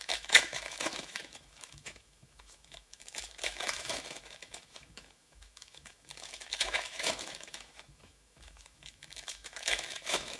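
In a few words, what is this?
card pack wrapper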